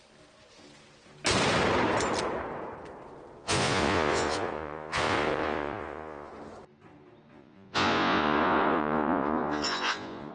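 Four hunting-rifle shots, irregularly spaced over about six seconds, each a sharp crack followed by a long rolling echo that dies away over a second or two.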